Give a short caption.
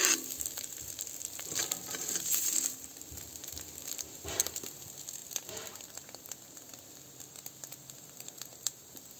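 Mushroom omelet sizzling in a black wok over a wood fire while a metal spoon scrapes the pan and scoops the food out.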